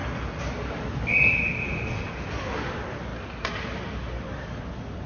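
A referee's whistle blows one short, steady, shrill blast about one and a half seconds in over the hockey arena's background noise. A single sharp knock follows about three and a half seconds in.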